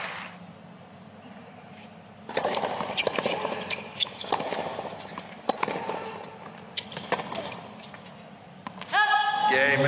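Tennis rally on a hard court: a string of sharp pops as the racket strikes the ball and the ball bounces, irregularly spaced over several seconds, over a faint crowd hush. A voice rises near the end.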